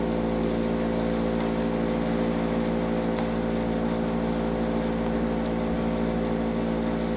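A steady background hum of several low tones with a faint even hiss.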